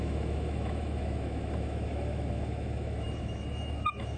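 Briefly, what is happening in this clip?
City street traffic.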